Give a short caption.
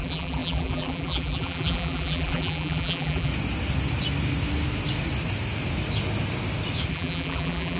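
A steady, high-pitched insect chorus buzzing without a break, with many short chirps scattered through it, over a low rumble.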